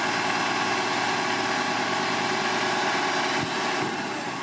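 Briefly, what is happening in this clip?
Diesel engine of an Autocar WXLL garbage truck running at raised revs to drive the Labrie Automizer's hydraulic arm as a cart is dumped.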